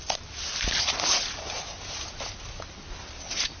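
Footsteps through dry leaf litter and undergrowth, with a few sharp crackles of leaves and twigs underfoot and plants brushing past.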